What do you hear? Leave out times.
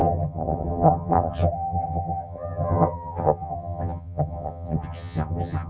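Water sloshing and splashing around an action camera held at the surface, the housing dipping under and coming back up. A few short pitched calls cut through.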